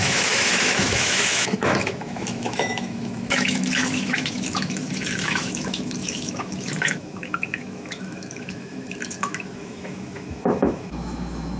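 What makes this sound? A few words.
pouring water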